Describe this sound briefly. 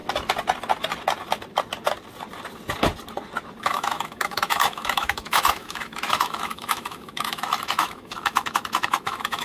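Plastic keys of a computer keyboard being tapped and pressed rapidly with the fingertips: a dense, uneven stream of clicks.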